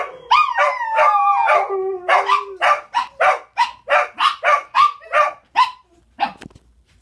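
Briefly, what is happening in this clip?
Dogs barking excitedly at the door and window.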